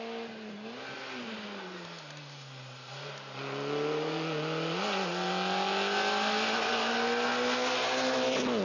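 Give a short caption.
Small hatchback race car's engine revving hard through a cone slalom, the pitch climbing and dropping over and over with the throttle and gear changes.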